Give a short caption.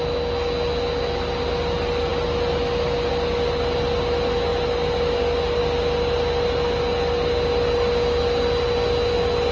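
Protima rug centrifuge spinning a washed rug to wring it out: a loud, steady machine hum with a constant whine, while the extracted water rushes out of its drain hose.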